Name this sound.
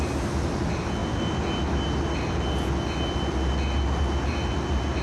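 train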